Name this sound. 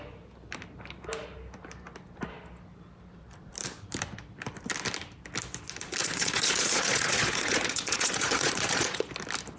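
plastic packet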